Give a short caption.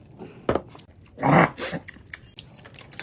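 Close-up eating sounds of a man working through roasted chicken in gravy with his hands: irregular wet clicks and smacks of chewing and of fingers pulling at the meat.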